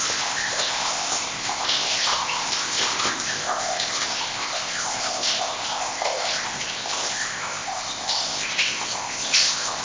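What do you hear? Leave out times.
Water dripping steadily from a leaking tunnel roof, sounding almost like rain: an even patter with scattered louder drops splashing.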